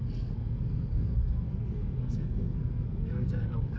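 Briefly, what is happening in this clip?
Steady low rumble of a car driving on a snow-covered road, heard from inside the car: tyre and engine noise.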